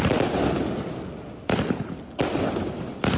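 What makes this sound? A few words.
fireworks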